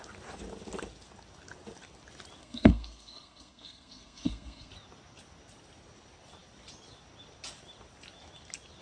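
A dog eating from a wooden bowl close to the microphone: soft chewing and licking at first, then one sharp loud knock about two and a half seconds in and a smaller knock about a second and a half later. There are faint bird chirps in the background.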